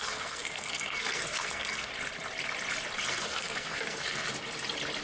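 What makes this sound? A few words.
pouring water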